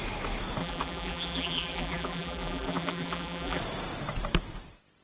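Insects droning steadily at a high pitch, with light crunching footsteps on dry leaf litter underneath; the sound stops abruptly about four and a half seconds in.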